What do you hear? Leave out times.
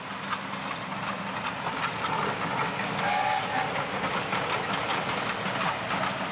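Class 03 diesel shunter hauling a short train of coaches past, its engine running and the wheels clattering over the rail joints.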